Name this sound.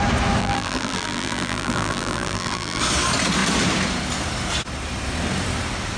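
car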